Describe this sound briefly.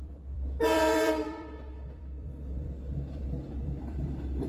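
Horn of a Long Island Rail Road C3 bilevel cab car sounding the grade-crossing signal, two long blasts, a short one and a long one, as the train approaches. After the horn the train passes close by, its rumble growing louder with wheel clicks over the rail joints.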